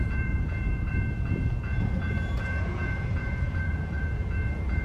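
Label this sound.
locomotive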